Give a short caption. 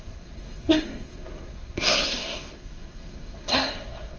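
A person breathing audibly.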